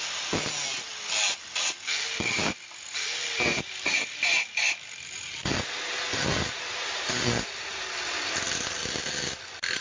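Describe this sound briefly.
Electric angle grinder running at speed, its abrasive disc grinding and sanding a steel knife blade, a hissing, high-pitched grind.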